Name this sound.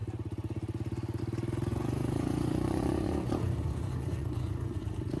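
dirt bike engine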